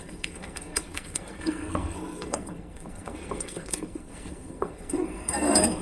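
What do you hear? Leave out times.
Steel spoon stirring flour and water into a thin batter in a small glass bowl: light, irregular clinks and scrapes against the glass.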